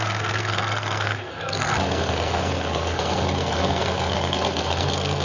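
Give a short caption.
Two-wheel drive pulling truck's engine running at low, steady revs.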